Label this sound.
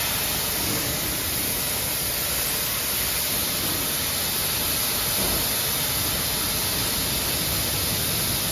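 cutting torch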